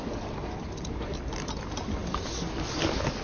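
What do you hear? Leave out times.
Steady low outdoor rumble of wind and sea at the breakwater.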